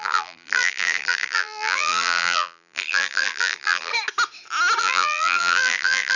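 Baby laughing hard and loud in several runs of rapid laughs, with short breaks between them.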